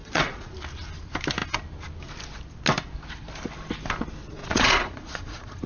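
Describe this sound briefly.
Raw salmon steaks being handled and turned over in a stainless-steel tray: a few separate sharp knocks and soft slaps, about four clear ones.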